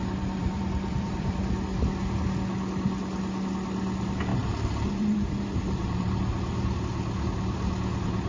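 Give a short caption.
Case 580G backhoe loader's diesel engine running steadily while the backhoe arm is worked down and back up, with a few sharp clunks from the arm.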